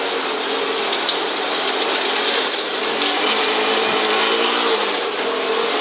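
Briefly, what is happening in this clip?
In-cabin sound of a 1983 Audi Quattro Group B rally car's turbocharged five-cylinder engine at racing speed on a snowy stage. The engine note climbs and drops with throttle and gear changes.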